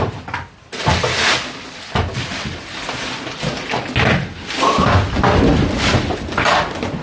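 Several sharp knocks and bangs at uneven intervals, like a door or cupboard being struck or shut, the strongest in the second half, over a steady rustling hiss that comes in about half a second in.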